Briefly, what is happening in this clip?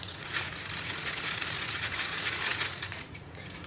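Thin plastic sheet crinkling and rustling as it is pressed flat by hand and rolled over with a wooden rolling pin to spread cashew dough beneath it, in several stretches with short pauses between them.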